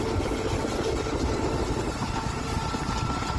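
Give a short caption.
Steady rumble of travel while driving alongside a moving BNSF freight train.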